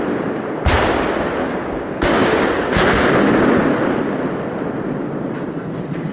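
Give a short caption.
Explosive demolition charges firing in sequence to fell a steel television tower.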